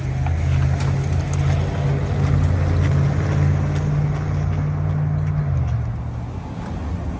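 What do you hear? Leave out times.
Chevrolet Silverado pickup's engine running as the truck pulls away: a low, steady drone that grows louder.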